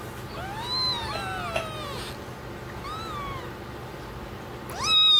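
Newborn kittens mewing: a handful of thin, high calls, each rising then falling in pitch, some overlapping, with the loudest a little after four and a half seconds in.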